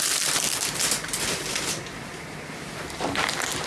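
Crinkling and rustling of a thin clear plastic packaging sleeve being handled, in a few quick strokes over the first second and a half, then a quiet stretch, then a softer rustle near the end as the rolled canvas is picked up.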